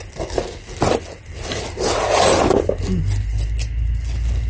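Cardboard rifle box and its packaging being opened and handled: irregular rustling, scraping and tearing of cardboard with a few sharp clicks, loudest about two to three seconds in.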